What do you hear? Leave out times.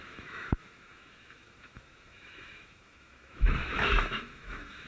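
Firefighter's gear knocking and rubbing against a helmet camera.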